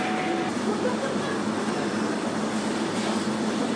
Vincennes, France - Picard
Inside the Picard Surgelés store on the avenue de Paris in Vincennes.